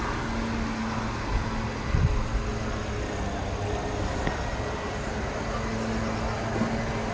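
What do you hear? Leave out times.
Outdoor ambience.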